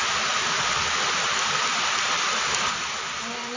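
Potato cutlets deep-frying in hot oil: a steady sizzle of bubbling oil with a few faint pops.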